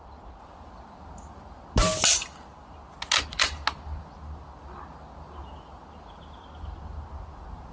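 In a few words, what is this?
air rifle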